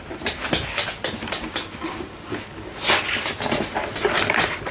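Light rustling and clicking of a cardboard box and a paper leaflet being handled, with a louder rustle a little after three seconds and a brief high squeak near the end.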